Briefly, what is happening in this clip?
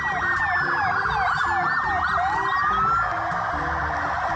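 Sirens of several Czech police cars sounding at once, their wails overlapping and rising and falling at different speeds, some in quicker yelping sweeps.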